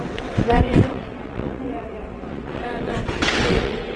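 Ice hockey rink during a stoppage in play: scattered players' voices, a couple of sharp knocks about a second in, and a short hissing skate scrape on the ice a little after three seconds.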